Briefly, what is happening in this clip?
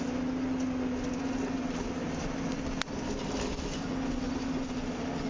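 Cabin noise of a 2003 Orion VII diesel bus under way.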